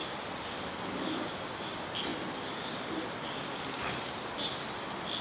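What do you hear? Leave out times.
Crickets trilling in a steady, continuous high chorus, with occasional short chirps over it.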